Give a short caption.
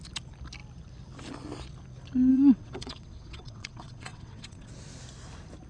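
People eating: spoons clicking and scraping against plates amid chewing.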